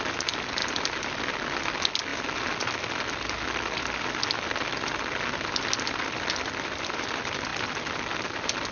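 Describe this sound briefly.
Steady soft rain falling, with many scattered close drops ticking sharply on a surface.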